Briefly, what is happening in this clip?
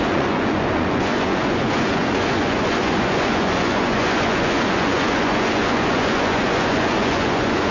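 Massed artillery barrage: hundreds of guns firing at once, their shots blending into one dense, unbroken rumble at steady loudness.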